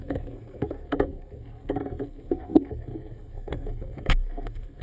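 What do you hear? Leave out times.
Choppy harbour water slapping and sloshing against the bow of a small boat riding at a mooring buoy, with irregular knocks and splashes.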